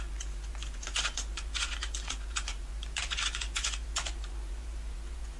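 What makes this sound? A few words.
keyboard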